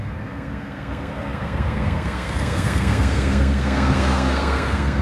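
A car passing on a road, its engine and tyre noise swelling to a peak about three and a half seconds in and then easing off, over a low steady rumble.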